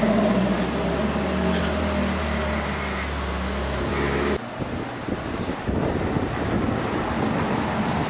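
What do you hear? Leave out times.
Supercar engines passing one after another: a Ferrari F430's V8 running by.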